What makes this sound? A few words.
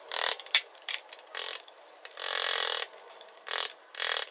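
chisel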